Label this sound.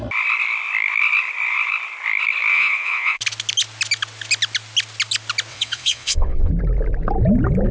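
tiger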